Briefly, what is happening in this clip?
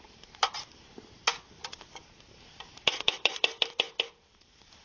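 A spoon stirring chopped vegetables and mushrooms in a stainless steel pot.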